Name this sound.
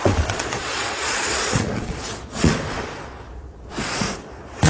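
footsteps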